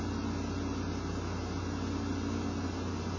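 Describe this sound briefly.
Steady low hum with a faint hiss: background room noise, with no change in level and no sudden sounds.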